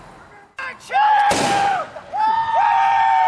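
Reenactors' long, high, held war cries, several voices overlapping, with a single black-powder musket shot about one and a half seconds in.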